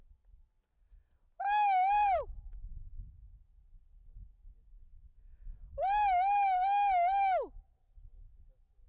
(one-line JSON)
{"title": "Echo leider nicht hörbar", "date": "2011-07-08 16:02:00", "description": "Echo ausprobiert, zweiseitig sogar, jedoch sehr leise und verzögert, Windgeräusche dominieren", "latitude": "46.37", "longitude": "7.68", "timezone": "Europe/Zurich"}